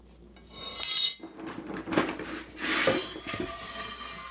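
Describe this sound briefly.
Steel tire irons and railroad spikes clinking and knocking against a concrete floor and a steel gun safe as the safe is pried up to set golf balls under it: a string of sharp single clinks.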